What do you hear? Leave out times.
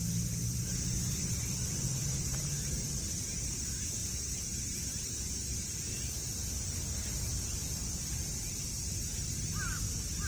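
Steady high-pitched insect chorus over a low rumble.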